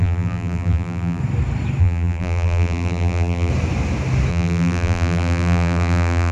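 Outdoor background noise with a steady low motor hum under a constant hiss; the hiss grows brighter about two seconds in.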